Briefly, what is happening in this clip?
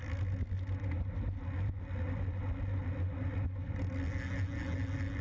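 Wind buffeting the microphone of a bicycle-mounted camera at racing speed, about 20 to 25 mph: a loud, steady low rumble.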